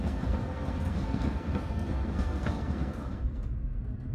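Tatra T3 tram passing close by, its running gear rumbling on the rails with a steady high whine and a few sharp clicks. About three seconds in, the sound changes abruptly to a deeper, duller rumble.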